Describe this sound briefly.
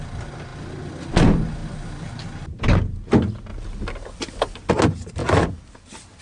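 About seven heavy thumps and knocks at uneven intervals over a faint low rumble.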